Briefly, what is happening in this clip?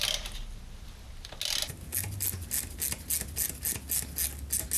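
Hand socket ratchet clicking in two long runs of rapid, even clicks as bolts are turned on the motorcycle's footpeg bracket, with scattered single clicks and knocks of metal tools being handled.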